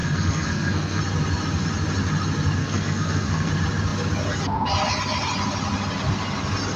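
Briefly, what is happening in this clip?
A NefAZ 5299 city bus running, with its engine's steady low drone and road noise.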